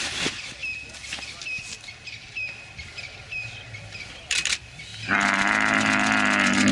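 Cape buffalo bellowing in distress while lions hold it down: one long, loud call of about two and a half seconds, starting a little past halfway through. Before it there are faint repeated high chirps and a few short knocks.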